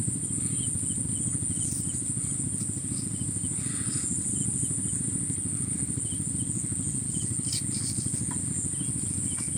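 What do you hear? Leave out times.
Insects trilling in one high, unbroken chorus over a low steady rumble.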